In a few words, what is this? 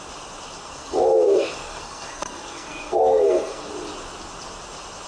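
pigeon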